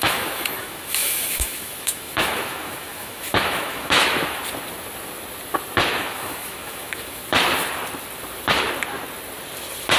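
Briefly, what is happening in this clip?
Aerial firework shells bursting one after another.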